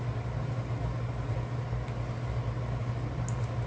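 Steady low background hum, with a few faint light clicks about two seconds in and near the end.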